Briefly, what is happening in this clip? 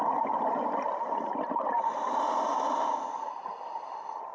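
Scuba diver breathing through a regulator underwater.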